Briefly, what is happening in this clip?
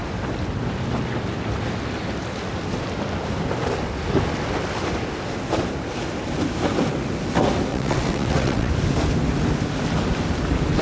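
Wind buffeting the microphone over the steady wash of waves and boat wake. A few short thumps come in the later part.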